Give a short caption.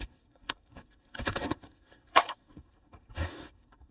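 Monitor stands being unscrewed and taken apart: short whirring runs of a cordless drill-driver among clinks and rattles of screws and metal parts.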